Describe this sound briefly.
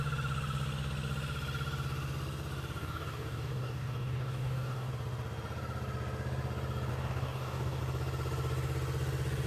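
Kawasaki Z650RS's 649 cc parallel-twin engine idling steadily.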